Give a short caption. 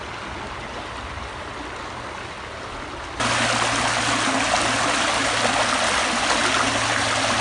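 Shallow, rocky trout stream running.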